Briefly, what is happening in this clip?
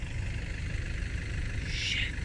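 A vehicle engine idling with a steady low rumble.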